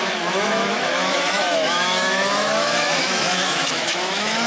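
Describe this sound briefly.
Several 1:5-scale RC racing cars' small two-stroke petrol engines running together, each rising and falling in pitch as the cars accelerate and brake around the track, their whines overlapping.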